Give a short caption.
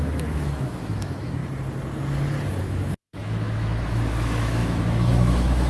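Outdoor street ambience.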